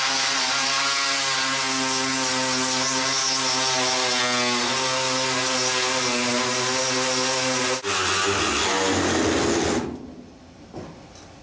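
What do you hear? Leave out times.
Pneumatic reciprocating air saw cutting through the metal roof posts of a car body, a loud steady buzz with a strong pitch.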